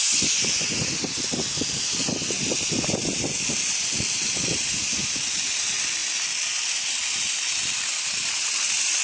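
WD-40 Specialist silicone lubricant aerosol spraying through its straw in one long continuous burst, a steady hiss that starts just after the beginning and cuts off abruptly near the end. The silicone is being sprayed into a car door's power-window channel to free up slow-moving windows.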